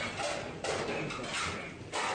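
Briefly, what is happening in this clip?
Spicy champon noodles being slurped and eaten.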